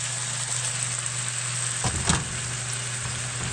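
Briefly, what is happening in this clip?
Sautéed garlic, onion and tomato sizzling steadily in a pan as sliced bottle gourd (upo) is added.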